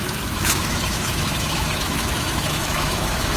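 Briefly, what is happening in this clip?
Water trickling and splashing steadily into a large fish pond, as from a filter return.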